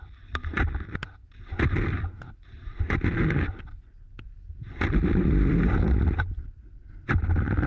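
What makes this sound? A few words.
skis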